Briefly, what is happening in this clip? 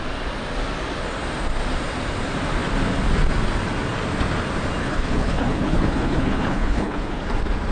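Volvo L180H wheel loader's six-cylinder diesel engine working under load as the machine drives and pushes sugar beets with its wide bucket.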